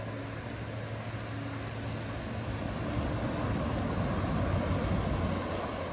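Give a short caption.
Ocean surf washing on the beach, with wind rumbling on the phone's microphone.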